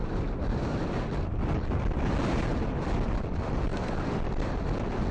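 Wind blowing across the microphone, loud and steady.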